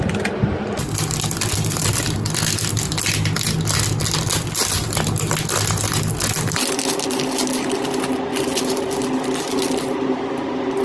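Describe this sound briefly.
Typing on a computer keyboard, a fast run of key clicks.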